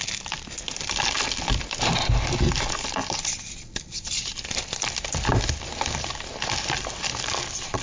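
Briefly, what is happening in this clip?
Blocks of gym chalk crushed and crumbled between the hands, giving dry, powdery crunching and crackling in uneven waves.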